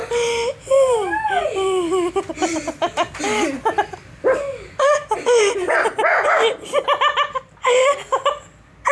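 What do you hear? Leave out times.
People laughing hard.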